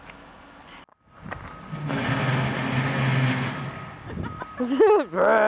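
A truck's engine run hard at steady high revs for about two seconds, with a loud hissing rush over it, then easing off. A steady high tone starts near the end.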